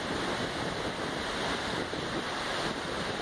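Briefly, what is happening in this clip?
Steady roar of Iguaçu Falls, heavy water pouring over the cliffs and churning in the river below, with wind noise on the microphone.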